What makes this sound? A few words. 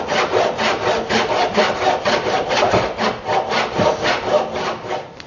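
hand saw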